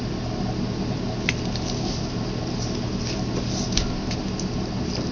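Acrylic paint squeezed from a plastic squeeze bottle into a small pour cup: soft wet squishes and a few small clicks, heard over a steady low hum.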